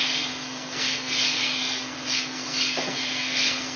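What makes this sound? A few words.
scraper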